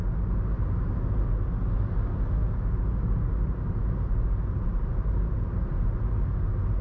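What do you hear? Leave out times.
Audi A1 1.6 TDI four-cylinder diesel hatchback cruising at steady expressway speed, heard from inside the cabin. A steady low rumble of engine, tyres and road, with no revving or gear changes.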